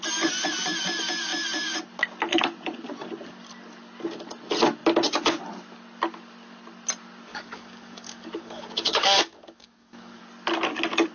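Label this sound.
cordless drill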